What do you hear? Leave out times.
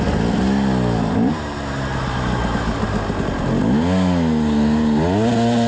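KTM EXC 250 enduro motorcycle engine being ridden hard off-road.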